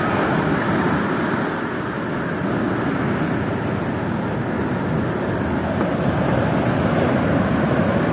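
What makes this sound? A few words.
ambient noise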